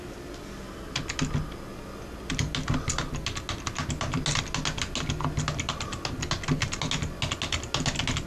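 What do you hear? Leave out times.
Typing on a computer keyboard.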